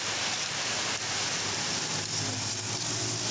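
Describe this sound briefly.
Ground spice paste sizzling as it fries in hot melted margarine in a wok, a steady loud hiss.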